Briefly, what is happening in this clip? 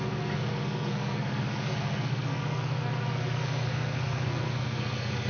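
A mixed freight train rolling past on the track: a steady, loud low rumble of wheels on rail, with thin high-pitched wheel squeals coming and going and a few brief clicks.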